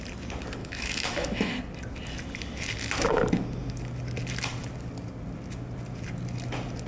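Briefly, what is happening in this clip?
Eating sounds: scattered crisp crunches, clicks and chewing as food is bitten and eaten by hand.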